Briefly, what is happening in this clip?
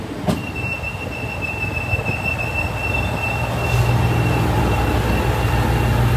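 ET122 diesel railcar under way.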